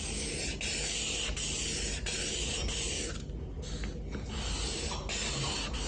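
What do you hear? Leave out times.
Black felt-tip marker scribbling back and forth on paper, a continuous run of rubbing strokes as a large area is shaded in.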